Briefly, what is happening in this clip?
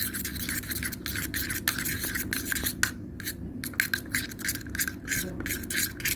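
Metal spoon scraping and stirring against the sides of a steel tumbler, working a thick glue, paint and detergent mixture into slime.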